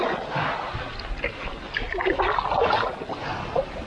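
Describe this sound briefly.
Canoe paddle strokes.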